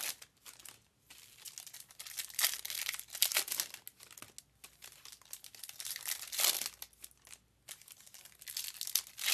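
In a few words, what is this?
card pack wrapper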